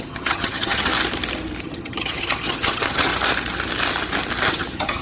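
Clear plastic zip-top bag crinkling as it is handled and pulled open: an irregular run of soft crackles, with a few sharper clicks near the end.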